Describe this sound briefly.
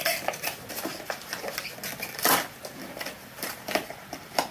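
Foil blind bag and cardboard packaging of a Funko Mystery Mini crinkling and crackling as it is handled and pulled at to open it. It comes in scattered sharp crackles.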